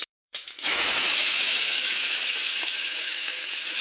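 Ingredients frying in hot oil in an aluminium pressure cooker: a loud, steady sizzle with a few faint crackles, cut out briefly about a quarter second in.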